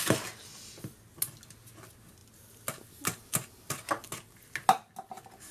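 Wire balloon whisk beating a cake batter in a bowl: a brief stretch of scraping whisking noise at the start, then a dozen or so sharp irregular clicks as the metal wires knock against the bowl, the loudest about four and a half seconds in.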